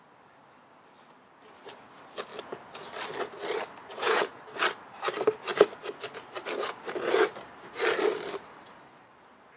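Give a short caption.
Repeated scraping and rubbing strokes as thick pond-mud slurry is scraped out of a plastic flowerpot into another pot. They come in three spells after a quiet start.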